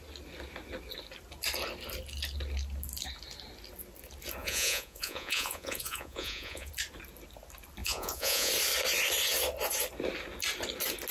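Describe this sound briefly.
Close-miked chewing and mouth sounds of a person eating rice, fried chicken and greens by hand: wet chewing with irregular sharp smacks and clicks.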